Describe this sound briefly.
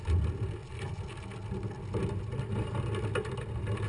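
Wind and water noise on a foiling International Moth sailing dinghy, picked up by a camera mounted on the boat: a steady low rumble of wind buffeting the microphone, with water rushing past.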